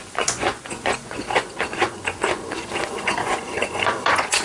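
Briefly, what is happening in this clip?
Close-miked eating.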